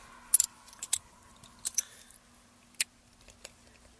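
Socket wrench being put back together: about half a dozen sharp metal clicks and clinks at irregular spacing as the socket and extension are fitted, over a faint steady hum.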